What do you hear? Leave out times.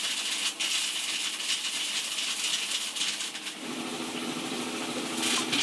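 Cooking sounds: a metal ladle and utensils clinking and scraping against a pot and ceramic bowls, with stretches of hissing as hot broth is poured.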